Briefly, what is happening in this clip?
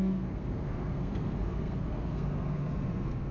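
VW Golf GTI TCR's turbocharged 2.0-litre four-cylinder heard from inside the cabin, accelerating hard through the gears.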